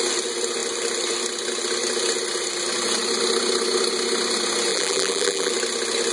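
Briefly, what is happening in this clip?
Central Machinery wood lathe and a cordless drill running together, the drill's spinning sanding pad pressed against the turning bowl: a steady motor hum with a sanding hiss.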